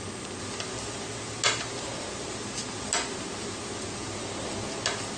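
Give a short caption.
Wooden knitting needles clicking against each other as stitches are knit.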